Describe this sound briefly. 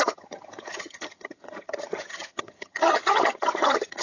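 Blue painter's tape being laid across thin wood strips and rubbed down by hand.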